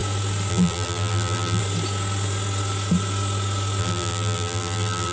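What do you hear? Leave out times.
Industrial sewing machine running with a steady motor hum while a seam is sewn in cap fabric, with a few short knocks.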